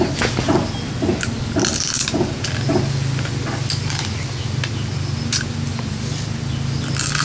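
Close-up chewing and crunching of fried crab: a few soft chews a second at first, then sharp crunches of crab shell every couple of seconds, the loudest about one and a half seconds in.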